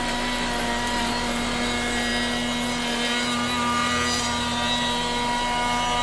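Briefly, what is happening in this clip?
Skil 14-amp router with a 2-inch flattening bit running steadily and cutting wood as it is slid across a board in a router sled, surfacing the board flat. A steady motor whine sits over the rasp of the bit in the wood, with small shifts in pitch as the cut loads and unloads the motor.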